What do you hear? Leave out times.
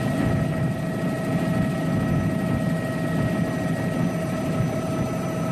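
Helicopter in flight heard from inside the cabin: loud, steady engine and rotor noise with a constant high whine running over it.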